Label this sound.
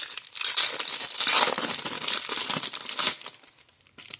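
card pack wrapper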